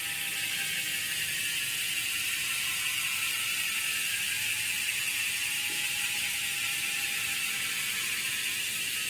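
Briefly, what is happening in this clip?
Freehub of a road bike's spinning rear wheel buzzing as the wheel freewheels, a fast, even ratcheting whir from the pawls that very slowly falls in pitch as the wheel coasts down.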